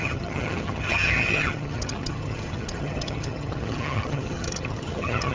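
Wind and water noise around a small boat while a hooked fish is reeled in on a Penn spinning reel, with sharp ticks and short wavering squeaks a few times.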